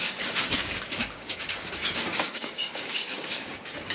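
Wolf whining in a run of short, high-pitched squeaks, over the clicks and rattle of a wire-mesh cage gate being unlatched and opened.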